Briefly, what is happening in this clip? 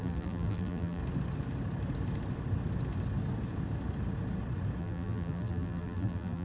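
Car cabin noise while driving slowly: a steady low engine and tyre rumble.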